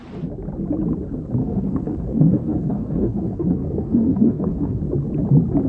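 Muffled underwater bubbling and water movement, with the high end cut off. It starts about half a second in, after a brief faint hiss.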